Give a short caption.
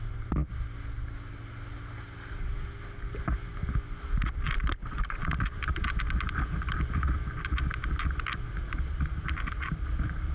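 Wind on the action camera and water rushing under a board towed at speed, over the steady drone of the tow boat's engine.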